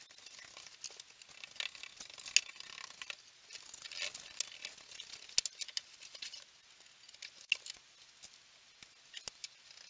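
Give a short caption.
Paintbrush scratching and dabbing paint across a wooden baseboard: faint, irregular scratchy brush strokes with light ticks.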